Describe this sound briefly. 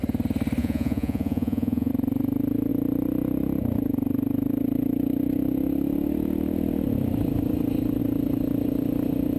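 Motorcycle engine running steadily at road speed, heard from the bike carrying the camera, over a constant rush of wind and gravel road noise.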